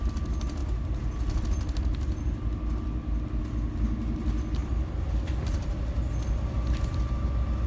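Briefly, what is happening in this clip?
Scania N250UD double-decker bus on the move, heard from the top deck: a steady low rumble of its five-cylinder diesel engine and road noise, with occasional sharp rattles from the body.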